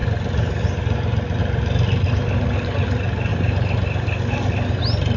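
Mahindra 265 tractor's diesel engine running steadily, faint with distance, driving its rear-mounted sprayer pump. Partway through, a run of about a dozen evenly spaced high chirps, and a short rising high note near the end.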